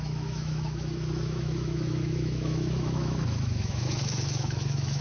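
A motor engine running steadily with a low hum that shifts in pitch about three seconds in.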